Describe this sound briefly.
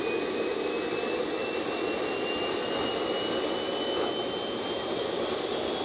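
Small RC turbine jet engine running on Jet-A kerosene after start-up. Its turbine whine climbs steadily in pitch over a steady jet rush as the ECU adapts to the new fuel and works toward target speed.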